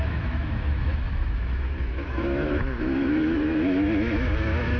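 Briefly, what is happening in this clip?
Single-cylinder two-stroke motocross engine of a 1985 Honda CR250R racing, its pitch rising and falling again and again as the throttle is worked, over a heavy low rumble.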